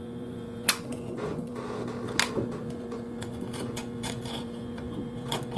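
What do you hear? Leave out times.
Scattered small clicks and taps of wire and a soldering iron being handled on a metal radio chassis, over a steady low electrical hum.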